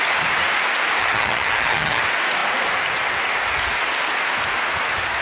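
Large theatre audience applauding, a steady dense clapping throughout.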